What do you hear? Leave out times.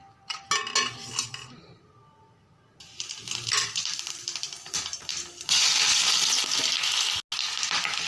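Chopped onions sizzling as they fry in hot oil in a pan.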